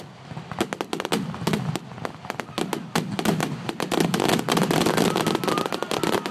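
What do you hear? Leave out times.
Fireworks display: a dense, continuous run of shell bursts and crackling.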